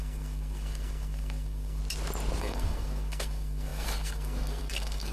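Light clicks and rattles from a plastic RC car chassis with its wheels fitted being picked up and turned over in the hands, heard over a steady low electrical hum.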